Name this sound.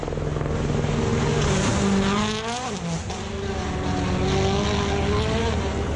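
rally car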